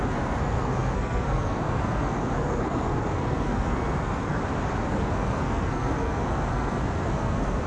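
Steady, loud rumble of road traffic on the overpass bridges directly overhead, heard from beneath the decks.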